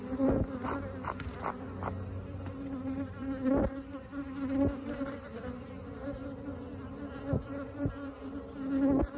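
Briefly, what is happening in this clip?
A bee swarm buzzing steadily as agitated bees fly around their colony in the wall.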